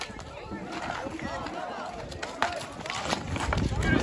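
Players and onlookers shouting during an outdoor ball hockey game, with a few sharp clacks of sticks on the ball or pavement.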